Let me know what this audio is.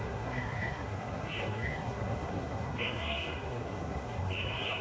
Small Town at night
Recorded at night in a small town. Cars pass by, a mocking bird sings, the occasional dog barks.
ambient, atmo, atmos, atmosphere, atmospheric, background, background-sound, birds, California, cars, field-recording, nature, noise, soundscape, suburb, suburban, town, traffic, white-noise